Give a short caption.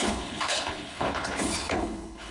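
Aluminium window-frame profile being handled and slid into place on a corner crimping machine's metal table.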